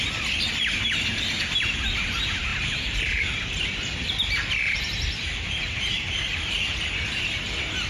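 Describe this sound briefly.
Many small birds chirping continuously, a dense background chorus, with a few louder calls standing out now and then.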